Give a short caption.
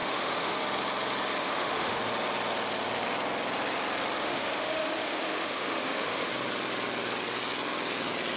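Volvo NL10 Intercooler pulling truck's inline-six diesel, straight-piped, running flat out under full load as it drags the pulling sled down the track. Loud and steady throughout.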